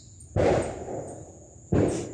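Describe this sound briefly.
A few hollow knocks and bumps on a cardboard box as kittens paw at it.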